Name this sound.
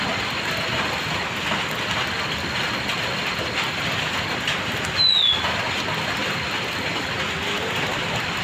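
magpie-robin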